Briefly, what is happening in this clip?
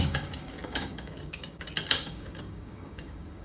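Metal parts of a Stanley hand plane being handled and fitted: irregular small clicks, taps and scrapes as the blade and lever cap are seated and adjusted on the cast iron body, with a few louder knocks among them.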